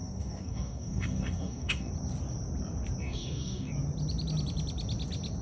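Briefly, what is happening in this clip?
Crickets trilling in one steady, unbroken high-pitched drone.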